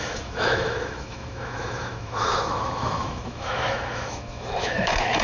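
A man breathing close by in three or four slow, soft swells, then a quick run of light metallic clicks about four and a half seconds in.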